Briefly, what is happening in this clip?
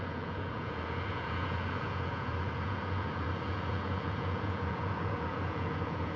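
Diesel engines of heavy earthmoving machines, a Sumitomo hydraulic excavator digging with a Komatsu bulldozer working nearby, running with a steady deep drone.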